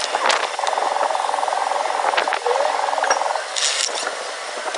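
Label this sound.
cordless drill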